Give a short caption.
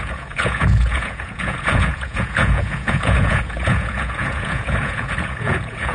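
Water rushing and slapping against a Sunfish sailboat's hull as it sails through choppy water, with wind buffeting the microphone.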